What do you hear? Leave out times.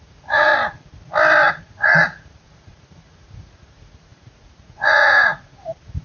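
Crow cawing: three harsh caws in quick succession.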